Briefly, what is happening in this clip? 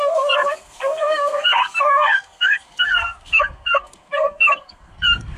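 Beagles baying in short, repeated, high yelps while running a rabbit.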